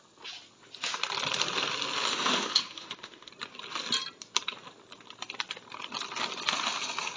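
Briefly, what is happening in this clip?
Frozen cut green beans tumbling out of a plastic bag into an enamel pot.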